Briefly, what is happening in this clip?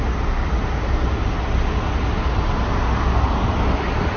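Steady low rumble of vehicles, without distinct events.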